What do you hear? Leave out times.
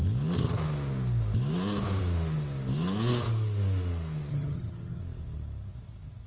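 BMW M4 Competition (G82) twin-turbo inline-six through a Fi Exhaust valvetronic catback with catless downpipes, valves open: idling.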